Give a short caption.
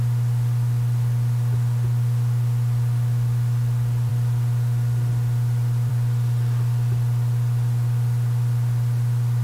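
A loud, steady electrical hum: a low drone with a stack of fainter, higher overtones above it, unchanging, with no other sound.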